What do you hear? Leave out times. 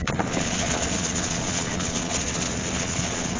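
Wax being rubbed onto an ash bowl turning on the lathe.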